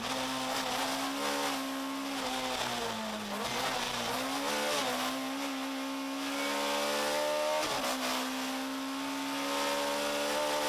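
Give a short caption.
Race car engine heard from inside the cabin, held at high revs, its pitch dipping and recovering several times with gear changes and the throttle.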